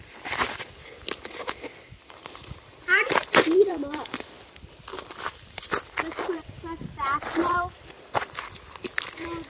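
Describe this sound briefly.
Footsteps crunching on dry, gravelly dirt: quiet, irregular crunches and scuffs as someone moves about on foot.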